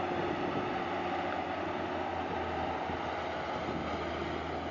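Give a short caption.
Maxxi HD NDR 85 rice combine harvester running steadily as it drives across the stubble: an even engine-and-machinery drone with a steady whine on top.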